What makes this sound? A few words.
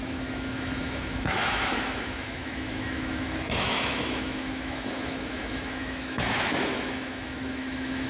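hammer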